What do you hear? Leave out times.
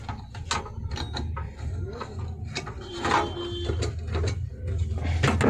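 Irregular clicks, taps and rattles of hand tools and wires being worked while making the wiring connections on a voltage stabilizer.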